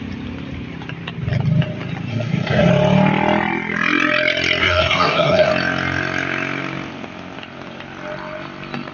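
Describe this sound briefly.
Small motorcycles riding past on a wet road, one after another.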